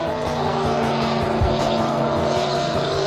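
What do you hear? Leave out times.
Racing boat's engine running hard through open exhaust stacks. The note is steady.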